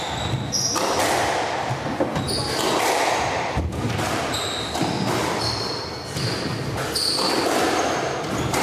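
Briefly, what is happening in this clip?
A squash rally.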